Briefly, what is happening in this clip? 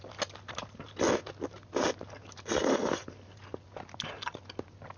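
Close-miked eating of snail rice noodles: wet slurping of noodle strands and chewing, a dense run of clicks and smacks with several longer slurps.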